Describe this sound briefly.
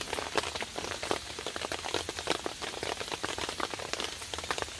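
Rain falling: a dense, steady patter of drops.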